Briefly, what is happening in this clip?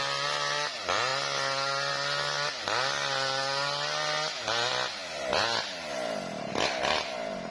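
Maestro mini chainsaw ripping a lamtoro (leucaena) log lengthwise.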